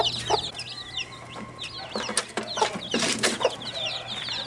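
Chickens clucking, with a steady run of short, high chirps over the top. A brief, harsh, noisy burst comes about three seconds in.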